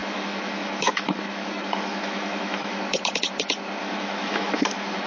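Clicks of a computer keyboard and mouse: a few single clicks about half a second in, a quick run of about seven around two and a half seconds in, and two more near the end, over a steady low hum and hiss.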